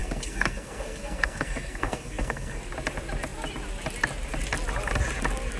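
Indistinct chatter of people in a hall, no words clear, over a steady low hum, with many scattered sharp clicks and knocks.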